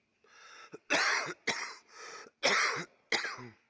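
A person coughing hard four times in quick succession, drawing breath before the first cough and between the second and third.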